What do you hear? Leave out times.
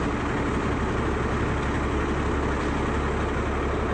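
TTC streetcars running on the loop track: a steady running noise.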